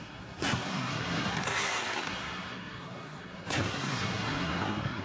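Aerial fireworks shells bursting: two sharp booms, about half a second in and again about three seconds later, each followed by a long rolling echo.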